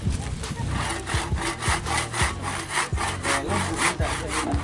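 Hand saw cutting through a wooden plank in quick, even back-and-forth strokes, about three to four a second, easing off near the end.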